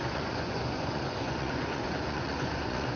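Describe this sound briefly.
Intercity coach's diesel engine idling steadily, heard from behind the bus as an even, low drone.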